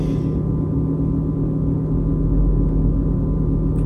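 Steady low electrical hum under quiet room tone, with a faint rustle at the start and a small click near the end.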